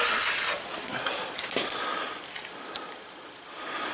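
A brief rustling burst, then a few faint clicks and near quiet: handling noise from a handheld camera being moved.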